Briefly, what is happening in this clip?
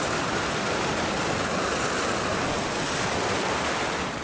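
Ocean surf breaking and washing over rocky shoreline.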